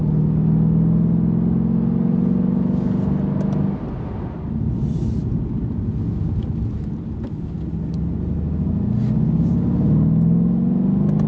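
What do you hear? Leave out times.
2014 Mercedes-Benz E63 AMG S twin-turbo V8 heard from inside the cabin while driving. The engine note climbs as the car accelerates, holds steady at cruise, eases off briefly.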